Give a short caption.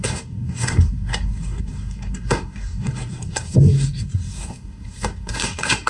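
A deck of tarot cards shuffled by hand and dealt onto a table.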